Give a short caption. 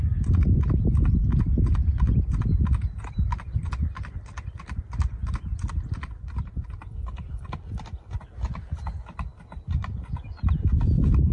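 A ridden horse's hooves clip-clopping at a steady, even rhythm on a paved road.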